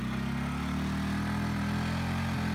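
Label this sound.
generator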